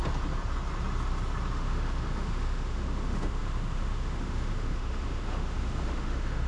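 Steady, loud low engine rumble with an even hiss of noise over it, as heard while riding in a running vehicle.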